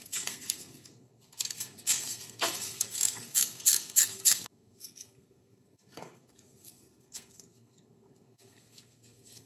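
Irregular metallic clicks and clinks of a hand tool undoing the small speed-sensor bolts on a motorcycle. The clicking cuts off suddenly about halfway through, and only a few faint ticks follow.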